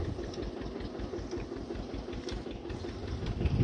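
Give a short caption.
Tractor engine running steadily, driving a borewell water pump, heard faintly as a fast, even low chugging.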